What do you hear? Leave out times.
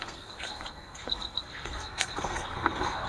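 Footsteps on a stone-slab trail: faint, irregular scuffs and taps, with a thin steady high-pitched tone in the background.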